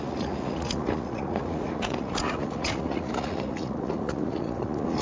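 A thin plastic pickled-radish container clicks and crackles as it is picked up and handled, with a short slurp from it about four and a half seconds in. A steady low rumble runs underneath.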